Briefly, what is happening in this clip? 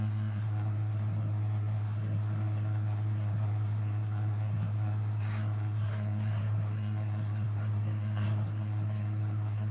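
Clayson 1545 combine harvester's engine running steadily.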